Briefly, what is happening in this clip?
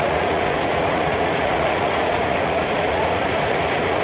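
Steady running noise heard inside the carriage of a CNR Changchun DKZ47 metro train travelling at an even speed through a tunnel: wheels rolling on rail, with a continuous mid-pitched roar that does not rise or fall.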